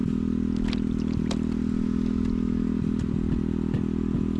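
A small engine running steadily at an even speed, with a few short clicks or knocks over it.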